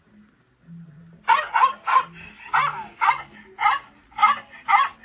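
Small dog barking: a run of about eight sharp, high yips, often in pairs, starting about one and a half seconds in.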